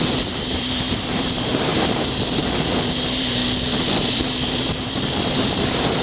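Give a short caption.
ATV engine running under way.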